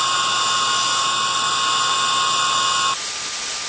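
Cordless drill running steadily, spinning a valve of a VW 1.8T 20-valve head against its seat in lapping compound to grind the seal in. Its tone shifts about three seconds in.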